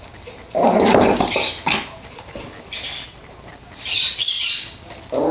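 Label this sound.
dog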